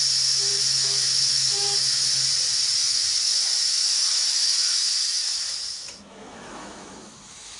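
CNC machine cutting wood with a compression router bit: a steady high hiss of spindle and cutting that stops abruptly about six seconds in, leaving quieter shop noise.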